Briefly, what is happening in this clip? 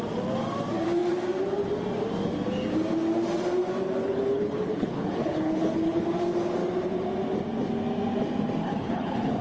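Nankai 2000-series electric train pulling away.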